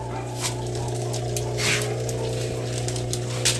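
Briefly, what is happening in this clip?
Consul 7.5 kg top-loading washing machine running on its side with only the agitator turning: a steady motor hum with a few faint clicks. The basket stays still, a fault the technician traces to the actuator not engaging.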